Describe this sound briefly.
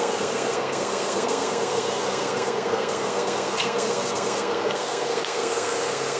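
A machine running steadily.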